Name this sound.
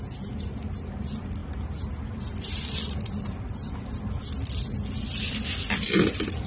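callus scraping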